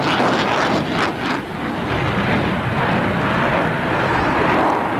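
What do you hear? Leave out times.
Loud jet roar from a Grumman F-14B Tomcat's two General Electric F110 turbofans as it flies past.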